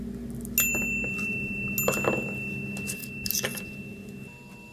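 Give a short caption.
Kitchen food-prep knocks and taps on a wooden cutting board, including a plastic plunger flower cutter pressed through carrot slices, over a steady low hum.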